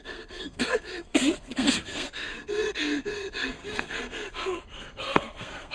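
A man breathing in quick, shaky gasps, with short huffs that carry a little voice, two or three a second, as he shivers with cold.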